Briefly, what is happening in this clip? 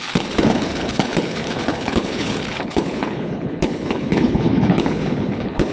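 Fireworks going off from many launch points at once: dense, irregular bangs and crackles of bursting aerial shells and rockets over a steady low din.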